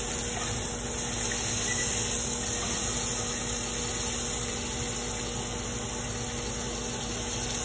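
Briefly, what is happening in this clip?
Steak sizzling steadily in a foil-covered pan on a gas burner, a constant hiss over a low, even hum.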